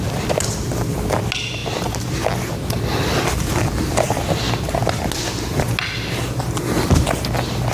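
Irregular sharp clacks, roughly one or two a second, as a training knife and a wooden fighting stick strike and parry each other, over soft shuffling of bare feet on a mat. A duller thump comes near the end.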